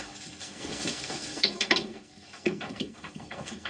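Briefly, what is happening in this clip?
Metal clinks and knocks of tooling and workpiece being handled on a Colchester Student metal lathe.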